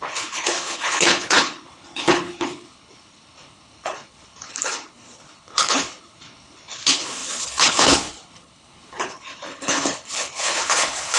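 A cat shifting about inside a cardboard box, its claws and body scratching and rustling against the cardboard in irregular bursts.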